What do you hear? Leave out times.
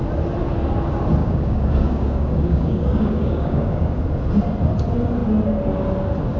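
Underground metro station ambience: a steady low rumble and hum, with people's voices in the background.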